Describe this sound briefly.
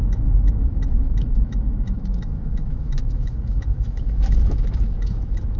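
Road and engine noise heard inside a moving vehicle's cabin: a steady low rumble.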